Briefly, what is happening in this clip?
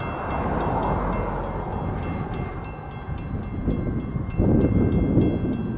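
Railroad crossing warning bell ringing in a steady, even rhythm while the crossing lights flash and the gates lower.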